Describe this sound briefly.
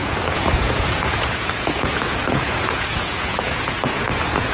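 Steady rain falling, with many loud single drops striking close by on an umbrella overhead.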